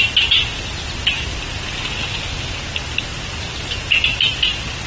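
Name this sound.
bird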